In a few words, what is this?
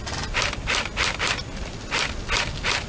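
airsoft gun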